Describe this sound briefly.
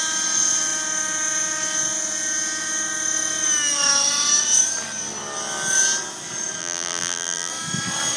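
Align T-Rex 600N radio-controlled helicopter in flight, its nitro glow engine and rotor making a continuous high whine.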